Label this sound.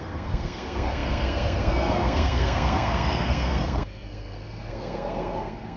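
traffic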